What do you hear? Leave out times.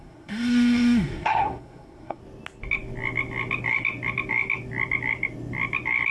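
Small curly-coated dog howling in three drawn-out calls that waver and fall in pitch.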